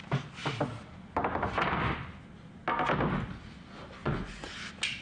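Two long wooden boards being set down on a wooden workbench and shifted into place: several knocks of wood on wood, with the boards scraping as they slide across the bench top.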